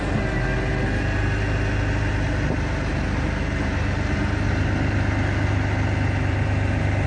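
Heavy diesel engine idling steadily with a low, even hum, most likely the grab lorry's engine running to power its hydraulic crane and grab.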